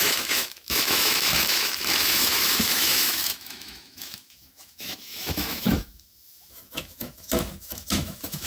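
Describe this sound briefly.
Hands unpacking a cardboard shipping box: white tissue paper and plastic air-cushion packing rustling and crinkling.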